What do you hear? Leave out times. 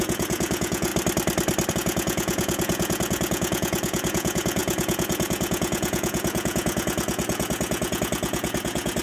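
Single-cylinder Fuller and Johnson engine of a circa-1925 Western Electric farm light plant running steadily, with an even, rapid firing beat. The generator is not yet charging, so the engine runs without an electrical load.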